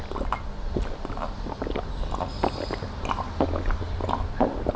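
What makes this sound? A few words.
swallowing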